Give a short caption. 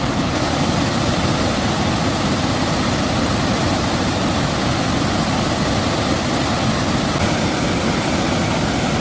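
A large waterfall: a heavy, steady rush of water pouring over a rock ledge and crashing into a foaming pool, loud and unbroken.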